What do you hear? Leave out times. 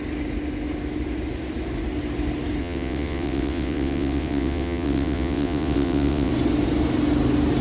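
Network Rail Class 97/3 diesel locomotive, a rebuilt Class 37 with an English Electric engine, passing close by while hauling passenger coaches. Its steady engine drone with heavy rumble grows louder through the passing.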